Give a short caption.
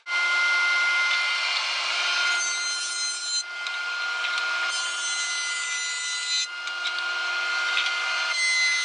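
Woodworking machines running and cutting maple boards in a series of short clips: a sliding compound miter saw, a jointer and a table saw. Each has a steady high motor whine over the noise of the cut, and the sound changes abruptly between clips.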